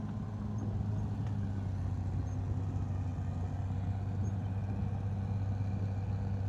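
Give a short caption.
Caterpillar D6R XL bulldozer's diesel engine running hard as the dozer works earth.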